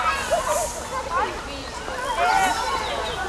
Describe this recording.
playground, early summer evening